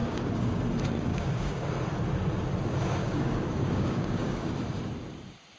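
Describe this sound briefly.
Waterfall pouring onto rocks and into a pool.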